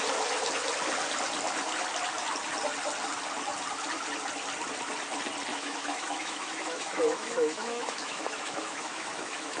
Dalfsen, The Netherlands - Fieldrecording At Huize Den Berg
Fieldrecording at the forest/estate of Huize Den Berg during Winter